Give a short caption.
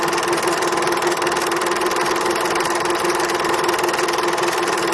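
A steady machine drone at an unchanging pitch with a fine rapid rattle, like a small motor running.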